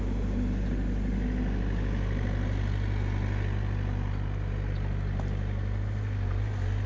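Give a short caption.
New Holland mini excavator's diesel engine running steadily.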